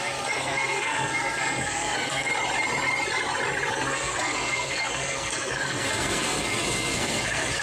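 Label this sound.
milling machine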